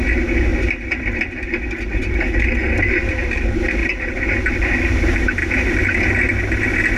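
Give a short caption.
Onboard engine noise of a vehicle driving steadily along a dirt and gravel track, the engine holding an even speed over a steady low rumble.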